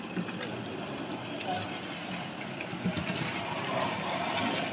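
00 gauge model locomotive, a BR Standard 9F 2-10-0, running along the layout's track: the electric motor whirring and the wheels rolling on the rails, getting louder about three seconds in as it comes close.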